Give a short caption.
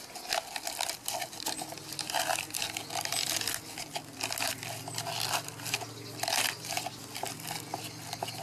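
Dry birch bark crackling and crinkling as rolled strips are pressed into a tin can. The crackles are irregular.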